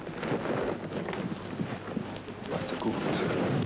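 Muffled rustling and handling noise, with faint indistinct voices, picked up by a camera hidden in a carried bag.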